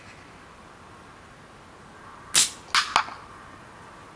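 A shot from a Moxie Scorpion slingshot firing 8 mm steel ammo: a sharp snap as the bands are released, followed within about half a second by two more sharp clicks in quick succession.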